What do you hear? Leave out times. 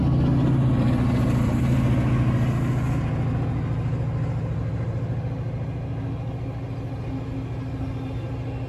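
Direct Rail Services Class 68 diesel-electric locomotive passing at speed with an intermodal container train.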